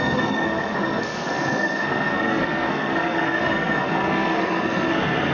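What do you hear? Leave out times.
Sound Transit Link light rail train running through an underground tunnel station, with a steady rumble and a steady high-pitched whine or squeal over it.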